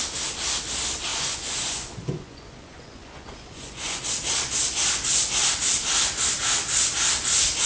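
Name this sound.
scrub brush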